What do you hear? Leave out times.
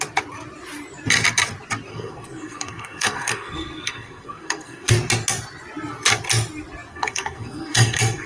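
Handmade crossbow trigger mechanism of aluminium plates being worked by hand, its catch and trigger snapping with sharp metal clicks.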